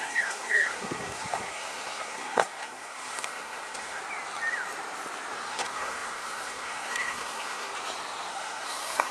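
Small birds chirping in short downward-sliding calls, a few times in pairs, over a steady background hiss, with a few sharp clicks.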